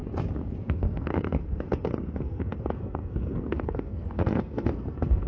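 Aerial fireworks shells bursting in quick, irregular succession, many bangs close together over a steady low rumble.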